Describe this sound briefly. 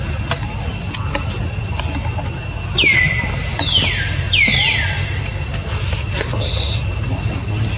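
Short high squeaking calls, each sliding quickly down in pitch.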